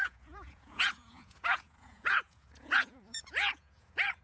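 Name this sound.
dog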